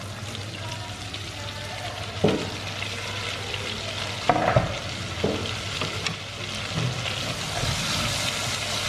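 Chopped onion, carrot and garlic sizzling in hot oil in a cast iron pot as they are sautéed, with a few short knocks in the middle. The sizzle grows louder about two-thirds of the way through as the vegetables are stirred with a wooden spoon.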